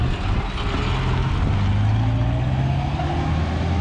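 Pickup truck engine pulling away and accelerating, its note rising gently as the truck drives off, with road noise underneath.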